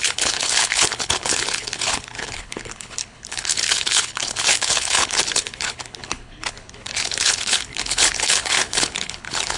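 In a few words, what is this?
pack wrapper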